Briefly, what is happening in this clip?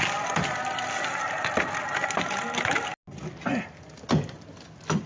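Hammer blows against a concrete block wall, chipping out block and mortar to open a hole.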